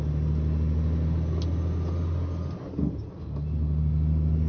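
Semi truck's diesel engine droning inside the cab under way. Near the middle the engine sound dips for about half a second during a gear change, then picks up again.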